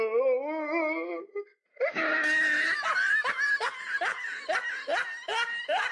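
A person laughing loudly: a wavering, drawn-out laugh, then after a short pause a run of rhythmic ha-ha bursts about two a second, which stops abruptly near the end.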